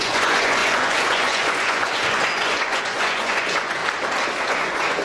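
Audience applauding: many hands clapping at once, starting abruptly and holding steady.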